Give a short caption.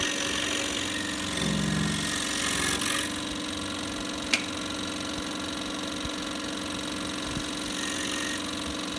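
Scroll saw running steadily, its reciprocating blade cutting through a small block of wood with a constant motor hum and saw hiss.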